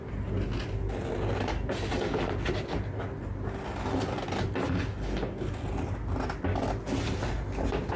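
Scissors cutting through a sheet of light green paper, faint short snips at irregular intervals.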